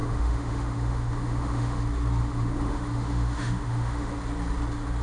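A boat's engine running steadily with the boat under way: a constant low drone with one steady tone above it.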